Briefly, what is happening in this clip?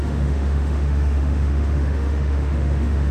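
Steady low hum with an even hiss of moving air, from a paint spray booth's ventilation running.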